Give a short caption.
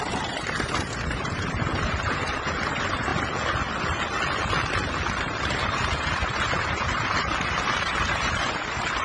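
Steady rush of wind on the microphone and road noise from a car travelling at speed.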